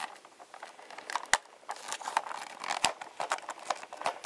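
Hard plastic parts of a Hasbro G.I. Joe Night Raven toy jet being handled and pressed into place by hand: irregular small clicks and rattles, with two sharper snaps about a second and a half apart.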